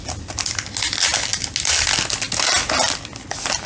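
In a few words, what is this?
foil wrapper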